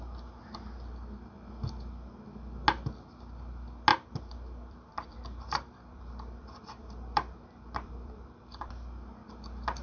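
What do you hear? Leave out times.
Multimeter probe tips clicking and scraping against small surface-mount components on a circuit board, about a dozen sharp irregular clicks, as capacitors are checked for shorts.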